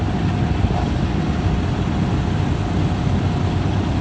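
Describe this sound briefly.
Kartar 4000 combine harvester running steadily at close range while it unloads rice grain into a tractor trolley, with a tractor engine running alongside.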